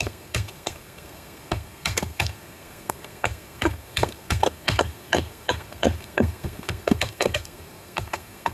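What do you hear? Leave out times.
Hatchet blade chopping a point onto a green wooden stake braced against a log.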